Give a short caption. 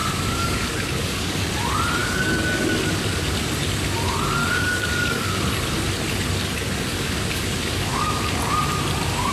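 Japanese macaques giving coo calls: short tonal calls that rise and fall in pitch.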